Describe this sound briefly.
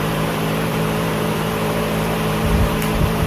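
Steady low electrical hum, like a room appliance or fan.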